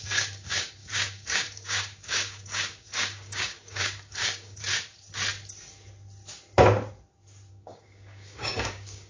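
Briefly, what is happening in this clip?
Coarse sea salt crunching as it is added over a steel bowl of diced vegetables.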